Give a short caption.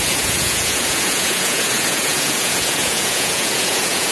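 Waterfall spilling down a rock face onto boulders: a steady, even rush of falling water.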